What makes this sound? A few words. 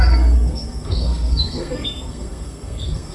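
rooster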